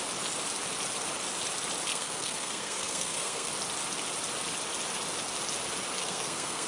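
Heavy monsoon rain falling steadily, an even, constant hiss of rain on water and umbrellas.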